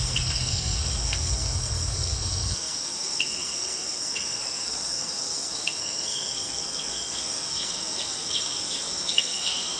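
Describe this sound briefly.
Outdoor insect chorus: repeated rapid chirping trills over a steady high-pitched insect drone.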